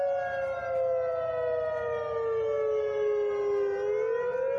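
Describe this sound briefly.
Several outdoor warning sirens wailing out of step with one another.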